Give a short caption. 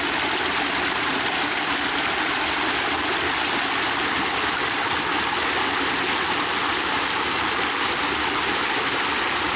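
Muddy water rushing out of a concrete culvert and pouring over a low concrete ledge: a steady, churning rush of water.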